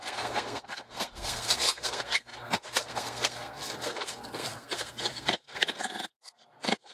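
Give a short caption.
Vinyl siding panel scraping, rattling and clicking as it is slid and flexed into place against the wall, with scattered short sharp knocks.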